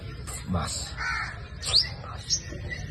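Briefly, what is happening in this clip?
Birds calling.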